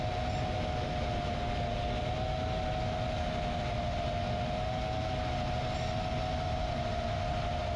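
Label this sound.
quadcopter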